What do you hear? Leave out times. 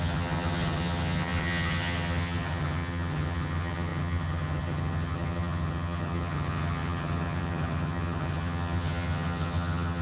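City street traffic: vehicle engines running close by, with several vehicles going past.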